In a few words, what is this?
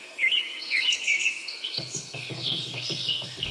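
birds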